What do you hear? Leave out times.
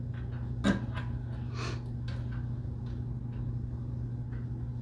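Plastic sewing clips being picked from a pile and snapped onto the fabric edge against a wooden tabletop: scattered small clicks and taps.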